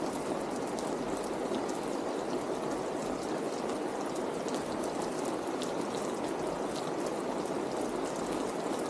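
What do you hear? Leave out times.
Rain falling steadily: an even, unbroken rush with scattered sharp drop ticks.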